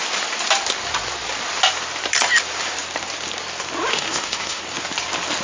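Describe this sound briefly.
Rain pattering steadily on leaves, a fine hiss with scattered sharp drops landing.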